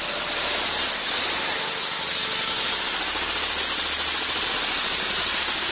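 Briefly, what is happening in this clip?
Sustained machine-gun fire: long strings of rapid shots running almost without a break.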